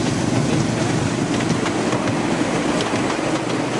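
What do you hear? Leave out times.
Miniature railway train running along the track, heard from aboard a passenger car: a steady rumble and rattle of the wheels on the rails, with a steady low drone.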